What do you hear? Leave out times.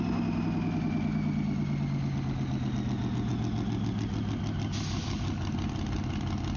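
Supercharged small-block Chevy V8 in an S-10 mini truck making a dyno pull.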